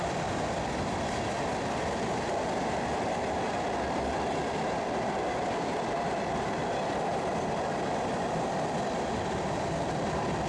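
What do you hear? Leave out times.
Freight train cars rolling past on steel wheels: a steady rumble and clatter of wheels on rail, with faint high ringing tones held over it.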